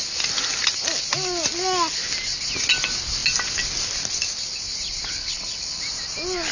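Forest background of steady insect chirring, with short hooting calls, owl-like: two about one and a half seconds in and three near the end. A couple of sharp clicks in the middle as a metal canteen is handled.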